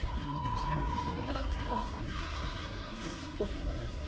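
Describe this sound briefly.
Outdoor ambience: wind rumbling on the microphone under people talking.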